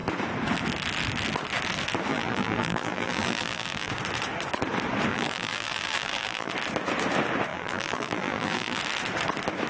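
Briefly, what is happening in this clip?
Aerial fireworks bursting in rapid succession: a dense, continuous crackle of many sharp reports that swells and eases several times.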